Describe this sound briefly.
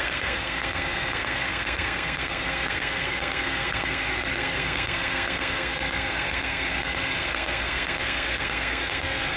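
Mechanized TIG welding arc hissing steadily.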